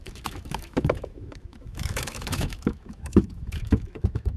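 Irregular clicks, taps and knocks of fishing gear being handled in a boat, with a short rush of noise about two seconds in.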